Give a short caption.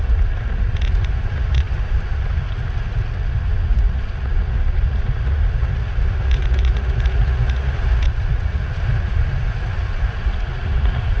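Audi car driving on a snow-covered ice track, heard through a camera mounted on the outside of the car. Heavy wind rumble on the microphone covers the engine and the tyres running through snow, with scattered small clicks throughout.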